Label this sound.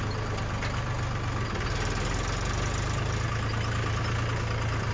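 tractor engine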